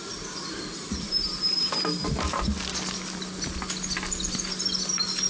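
Footsteps crunching over dry leaf litter and loose stones in a dry creek bed, with sharp clicks of stones shifting underfoot, against short high chirping in the background.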